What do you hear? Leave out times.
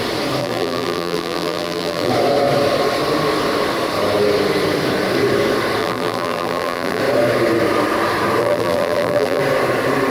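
H0-scale model electric locomotive hauling a train of container wagons over the layout track: a steady running sound without sharp clicks or impacts, blended with the noise of the surrounding room.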